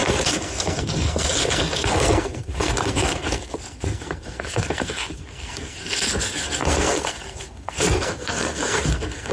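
Electrical cable being pulled hand over hand through conduit: an uneven scraping and rustling as the wire slides through, with a few sharp clicks and knocks about 2.5, 6.5 and 7.5 seconds in.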